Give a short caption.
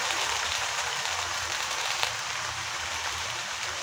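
Boiled potatoes and spices sizzling in hot oil in a wide metal wok, with a metal spatula scraping and knocking as they are stirred: aloo chop filling being fried.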